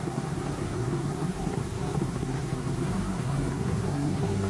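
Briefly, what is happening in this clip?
Kawasaki 1400GTR motorcycle's inline-four engine running steadily while the bike is ridden along a rough dirt track. Its pitch shifts slightly a few times.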